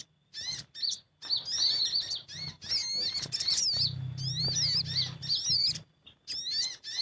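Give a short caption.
Sunbirds calling excitedly, the sogon (sogok ontong) and konin (kolibri ninja) calls of a bird-lure recording: rapid bursts of short, high, rising-and-falling chirps, repeated over and over with brief pauses.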